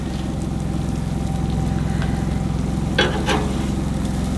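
Cheeseburger patties sizzling on a Blackstone flat-top propane griddle, a steady crackle over a low hum.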